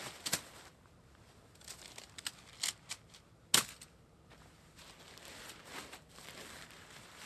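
Naturehike Cloud Peak 2 tent fabric and stuff sack rustling and crinkling as the tent is unpacked and unrolled. Several sharp clicks and knocks come through it, the loudest about three and a half seconds in.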